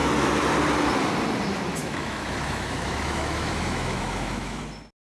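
Loud street traffic with a heavy vehicle's engine running close by. The sound cuts off suddenly about four and a half seconds in.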